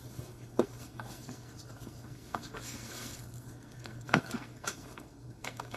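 A few light clicks and knocks of plastic food-storage containers being handled on a counter, the loudest a little over halfway through, over a steady low hum.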